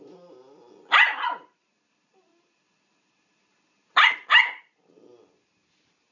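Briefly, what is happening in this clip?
Small dog barking in sharp single barks and quick pairs, with a low wavering grumble between some of them. It is demand barking: the dog wants to be let out of its wire playpen.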